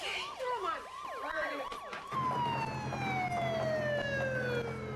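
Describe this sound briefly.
Police car sirens sounding together.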